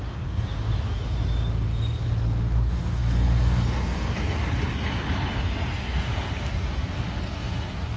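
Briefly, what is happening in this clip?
Road traffic on a busy city street: cars and motorbikes passing.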